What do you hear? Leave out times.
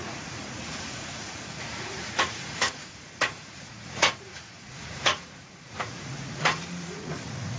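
Food sizzling on a street-cart flat-top griddle.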